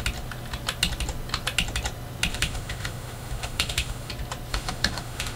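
Typing on a computer keyboard: a run of irregular key clicks while code is edited, over a steady low hum.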